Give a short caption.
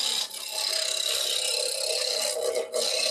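Spindle roughing gouge cutting a spinning wooden blank on a lathe: a steady hiss of shavings being peeled off as the square stock is roughed down to a round cylinder.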